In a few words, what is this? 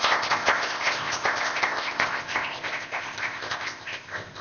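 crowd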